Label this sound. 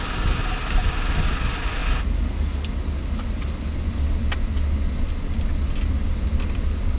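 van engine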